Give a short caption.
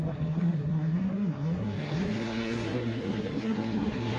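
Speedway race car engine on a dirt oval, its revs rising and falling again and again as the driver lifts off and gets back on the throttle through the turns.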